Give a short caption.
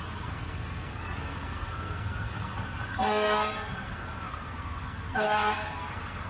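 Fire engine siren wailing, slowly rising and falling, over a steady low engine rumble.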